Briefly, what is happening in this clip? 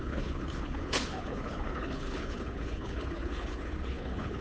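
Airport terminal ambience.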